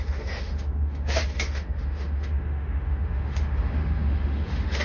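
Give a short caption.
Scattered light clicks and metallic clinks of hand tools and small hardware being handled while working on the tank's handle, over a steady low hum.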